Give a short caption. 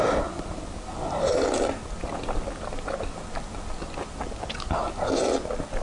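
Close-miked eating of scalding-hot food from a chili-oil broth.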